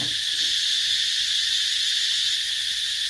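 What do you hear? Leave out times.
Steady, loud chorus of forest insects.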